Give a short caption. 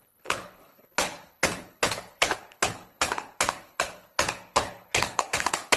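A butter knife rapping again and again on a clear plastic container of hard Christmas candy, smashing the candy inside.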